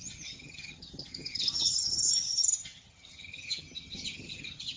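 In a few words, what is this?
birds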